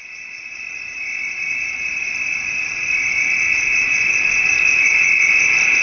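Crickets chirping in a steady, high, fast-pulsing trill that fades in from near silence and grows louder.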